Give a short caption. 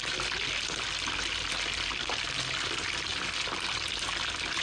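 A whole Japanese char (iwana) deep-frying in hot oil.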